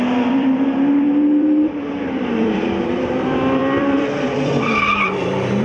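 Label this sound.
race car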